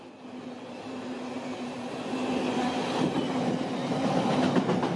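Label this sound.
freight train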